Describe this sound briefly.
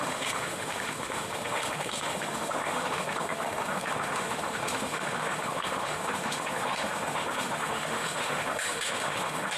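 Chicken curry with fermented bamboo shoots boiling in an electric wok: a steady bubbling crackle.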